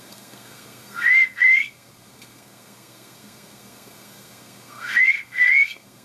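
A person whistling two short notes in quick succession, the first rising in pitch; the pair comes again about four seconds later. This is a call whistled to a fertile emu egg to get the chick inside to stir for a wiggle test.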